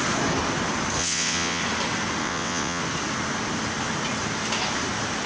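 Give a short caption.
Galvanised-iron coil cut-to-length line running, uncoiling, straightening and feeding steel sheet with a steady mechanical noise.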